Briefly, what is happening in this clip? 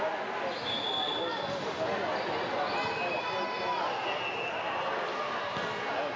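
Busy indoor volleyball gym: many voices chattering and calling out, volleyballs bouncing and being hit, and short high squeaks, all blended into one continuous echoing din.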